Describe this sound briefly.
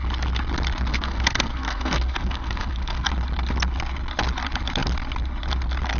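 Mountain bike ridden fast down a rocky trail: tyres crunching over loose stones and the bike rattling over bumps, under a heavy low rumble of wind buffeting the microphone.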